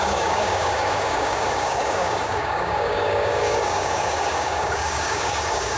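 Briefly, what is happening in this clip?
Radio-controlled hydraulic excavator's electric pump and motors whining steadily.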